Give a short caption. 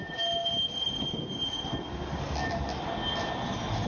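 Manchester Metrolink tram running on its rails over a low rumble.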